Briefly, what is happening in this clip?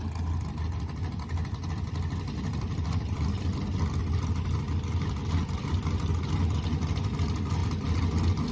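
Drag car's engine running at low speed as it rolls up to the starting line, growing louder.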